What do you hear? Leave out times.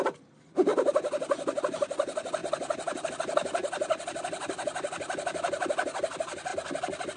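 Handsaw cutting through a wooden board in quick back-and-forth strokes.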